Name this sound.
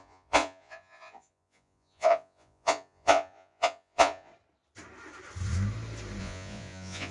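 tools, car engine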